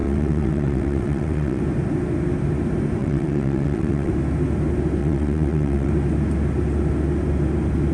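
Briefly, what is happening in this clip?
Steady cabin noise of a Boeing 757-200 in flight, heard from a window seat beside the wing: a constant low drone of the engines and airflow, with a few steady low hum tones.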